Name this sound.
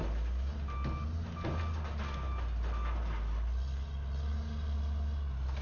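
backup alarm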